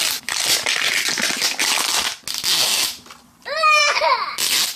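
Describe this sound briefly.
Packaging of a mystery box being torn and crinkled open, in irregular stretches of rustling with short pauses.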